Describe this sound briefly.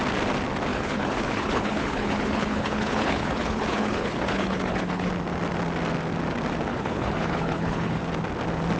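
Caterham Seven race car's four-cylinder engine heard from the cockpit: its note falls as the car slows for a corner.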